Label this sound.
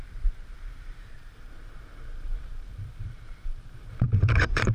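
parachute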